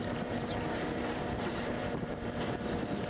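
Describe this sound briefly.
Fishing boat's engine and deck machinery running with a steady, unchanging hum over a constant wash of noise.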